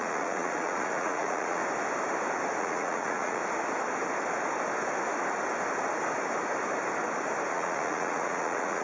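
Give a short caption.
Multi-tiered waterfall cascading over rock ledges: a steady, unbroken rush of falling water.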